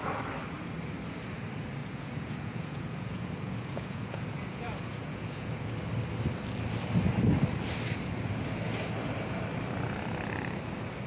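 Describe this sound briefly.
Wind buffeting the microphone in irregular gusts, with faint, indistinct voices in the background.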